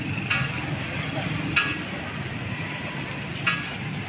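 A paper shawarma wrapper crinkles in three short bursts as it is folded around the roll. Behind it runs a steady low hum of street traffic and stall noise.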